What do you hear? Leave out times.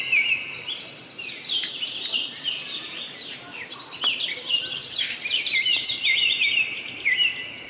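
Songbirds chirping and singing: quick high trills and falling runs of chirps.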